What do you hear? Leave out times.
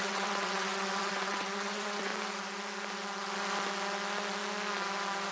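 DJI Mavic 2 Pro quadcopter's motors and propellers running steadily in flight, heard right beside them from a camera mounted on the drone: a loud, steady whine of several stacked tones that waver slightly in pitch.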